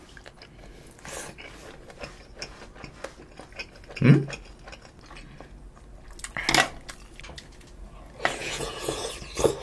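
Close-miked chewing of a dumpling and rice soup, with light clicks of chopsticks against the bowl, a short hummed "mm" about halfway through, and a longer slurp from the bowl near the end.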